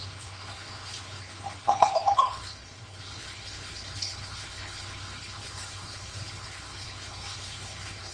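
Yeast doughnuts deep-frying in hot oil: a steady sizzling hiss with faint scattered crackles. About one and a half seconds in, a brief loud clatter of several sharp knocks.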